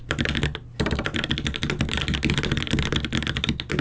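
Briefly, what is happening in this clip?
Fast touch-typing on a Space65 custom mechanical keyboard with lubed Tealios V2 linear switches, a carbon fiber plate and GMK ABS keycaps: a rapid, dense run of keystrokes.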